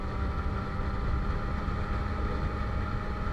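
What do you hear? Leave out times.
Motorcycle engine running at steady cruising revs over low wind rumble on the microphone.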